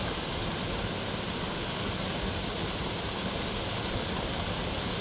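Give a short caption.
Waterfall's steady rush of falling water, an even, unbroken hiss.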